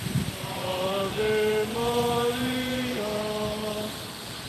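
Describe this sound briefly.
A car's tyres hiss past on a wet street.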